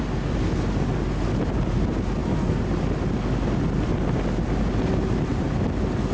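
Steady wind buffeting the microphone on the deck of a boat under way, over the rush of its wake through choppy sea.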